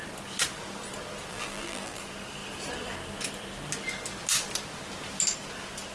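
A few small sharp plastic clicks as an opening tool pries the BlackBerry 9700's silver frame loose: its clips snapping free. The loudest click comes about four and a half seconds in, with a smaller one just after.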